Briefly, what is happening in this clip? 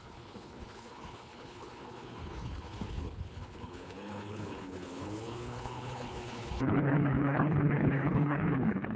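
Air-cooled string-trimmer engines in RC racing boats running at speed, their pitch rising and falling with the throttle.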